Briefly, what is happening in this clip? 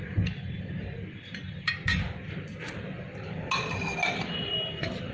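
A steel spoon clinking against a stainless steel bowl and a glass plate as boiled peanuts are spooned out: several separate clinks, a few with a brief metallic ring.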